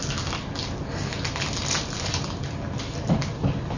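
Plastic candy-bar wrapper crinkling faintly in scattered rustles as it is worked open by hand, with a couple of slightly louder crackles near the end.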